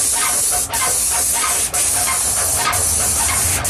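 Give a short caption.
Airless paint spray gun hissing steadily as it sprays paint onto a ceiling.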